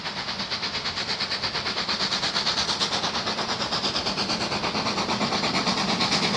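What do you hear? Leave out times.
Steam locomotive hauling a passenger train, approaching and growing steadily louder over nearly half a minute.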